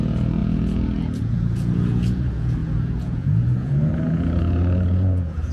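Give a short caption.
A road vehicle's engine revving and accelerating on the street alongside, loud.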